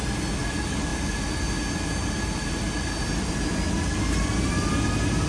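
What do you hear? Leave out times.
Cabin noise of a Boeing 757-200 with Rolls-Royce RB211 engines: a steady rumble and hiss with a constant whine.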